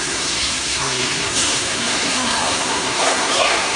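Low voices talking over a steady background hiss.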